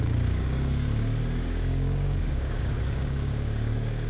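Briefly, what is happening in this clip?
BMW R1200GS Adventure boxer-twin motorcycle engine running under way, its note rising and falling a few times with the throttle. The engine is hot at about 101 °C, a temperature at which the rider says it starts to run badly.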